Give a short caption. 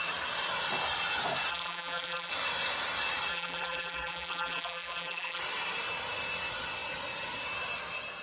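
DeWalt cordless handheld leaf blower running steadily, a rushing of air with a steady high whine, as it is swept over a concrete pad.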